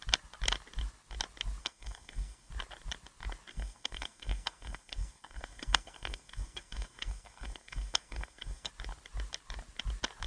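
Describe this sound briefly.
A runner's footfalls carried through a head-mounted action camera.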